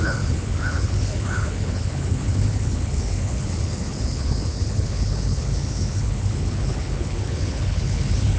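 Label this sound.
crow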